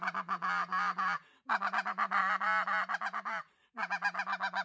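NoCo White Out snow goose call blown with a rapid tongued 'do-do-do' stutter to imitate the snow goose feeding growl: three runs of quick, evenly pulsed notes, broken by short pauses about one and a half seconds in and just before four seconds in.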